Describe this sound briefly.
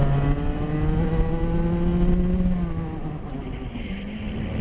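Racing kart engine heard onboard at full throttle, revs climbing steadily along the straights and dropping off sharply for corners.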